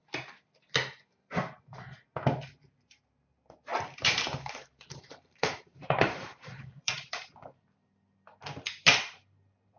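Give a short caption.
Upper Deck Splendor hockey card box and its packaging handled and opened by hand.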